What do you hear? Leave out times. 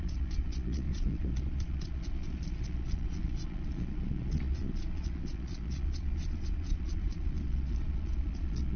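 An engine running steadily, with a low rumble and fast, even ticking.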